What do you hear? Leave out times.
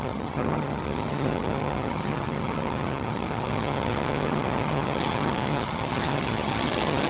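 Ocean surf breaking on a sandy beach: waves crash and wash up the shore in swells of rushing noise that rise and fade.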